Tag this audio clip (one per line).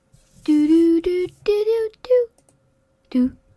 junk
random
singing